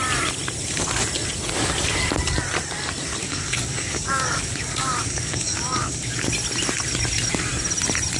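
Crows (large-billed crows) cawing from overhead wires: a call about half a second in, then a cluster of short caws about four and a half to six seconds in. A single sharp knock about two and a half seconds in is the loudest sound.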